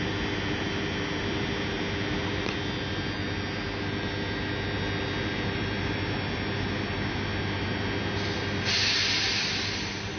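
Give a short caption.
Z 50000 Francilien electric multiple unit standing at the platform, its equipment giving a steady hum with several steady tones.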